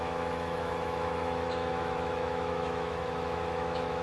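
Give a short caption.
A steady mechanical drone that holds one pitch throughout, engine- or motor-like, with a few faint short chirps over it now and then.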